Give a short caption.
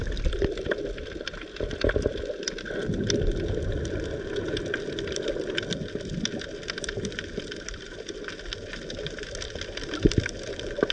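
Sea water sloshing around the camera at the surface.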